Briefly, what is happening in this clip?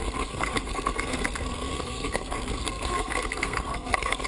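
Mountain bike riding fast over a rough, stony lane, picked up by a GoPro on the bike or rider: a steady rumble of wind on the microphone and tyres on gravel, with rattles and knocks from the bike over the stones.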